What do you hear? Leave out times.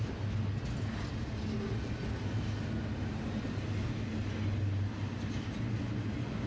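Double-stack intermodal freight train's container well cars rolling past: a loud, steady rumble of steel wheels on rail.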